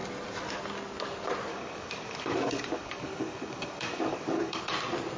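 A scatter of light clicks and knocks as thin wooden robot-chassis pieces are handled and pressed together by hand, fitting the two halves of the frame into each other.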